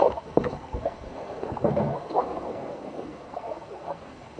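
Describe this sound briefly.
Hooked fish splashing and thrashing at the water's surface beside a boat as it is played in.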